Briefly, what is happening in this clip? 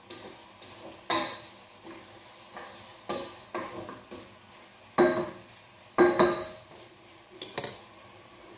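Wooden spatula stirring in a metal cooking pot, knocking and scraping against its sides and rim.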